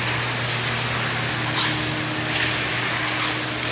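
Steady low hum of indoor room tone, with a few faint clicks about a second apart.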